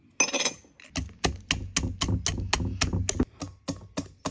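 Wire whisk beating egg and sugar batter in a glass bowl, clicking against the glass in a quick even rhythm of about six strokes a second. For the first couple of seconds there is a dull low knock under the strokes. A short rustle comes about half a second in.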